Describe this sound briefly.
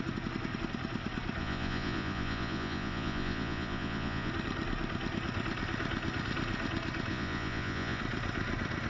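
Single-cylinder diesel engine of a Kubota two-wheel walking tractor running steadily with a rapid, even chug.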